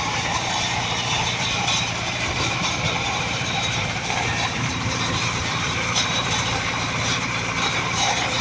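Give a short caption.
Concrete pump running steadily during a pour, a constant engine drone with a steady hum.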